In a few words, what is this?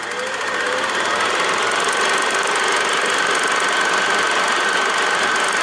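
film projector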